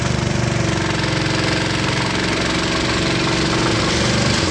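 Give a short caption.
Small engine of a tracked swamp vehicle running steadily under load, growing louder as it crosses the water toward the listener and climbs onto the bank.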